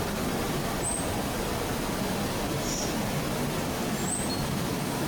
Lithuania, Kulionys, evening
village amongst the woods, sacred place, dogs